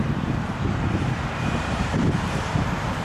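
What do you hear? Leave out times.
Wind buffeting the microphone, a loud, uneven low rumble over a background of road traffic.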